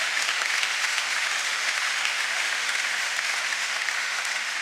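Church congregation applauding, a steady spread of clapping that eases slightly near the end.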